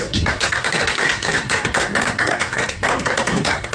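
Congregation applauding: many hands clapping in a dense, steady patter that tails off at the very end.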